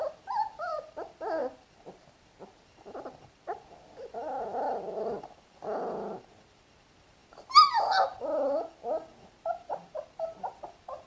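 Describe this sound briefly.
Three-week-old puppies whimpering and whining.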